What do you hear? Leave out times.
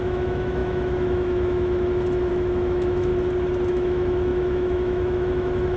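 A rotator tow truck's engine and hydraulic winch system running steadily under load, with a constant whine while the winch pulls a stuck semi-truck forward.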